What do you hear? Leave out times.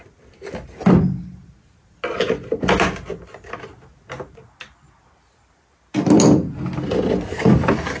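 Plastic housing of a GMC Sierra power side mirror being unscrewed and pried apart by hand: sharp plastic clicks and knocks over rubbing and rattling of the parts.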